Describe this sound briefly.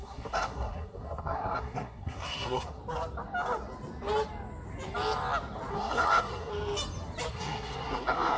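Geese honking repeatedly off-camera: a string of short, nasal calls, a dozen or so, some overlapping, over a low background rumble.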